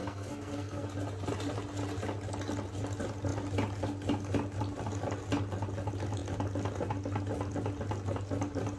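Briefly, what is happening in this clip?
Meat grinder running with a steady motor hum while it crushes whole eggs: a constant crackle of shells breaking and wet squelching as liquid egg is forced through the plate.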